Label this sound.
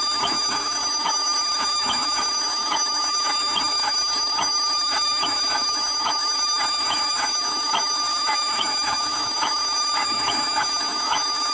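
CNC router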